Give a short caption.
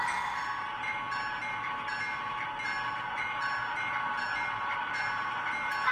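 Diesel locomotive sounds from an HO-scale model train.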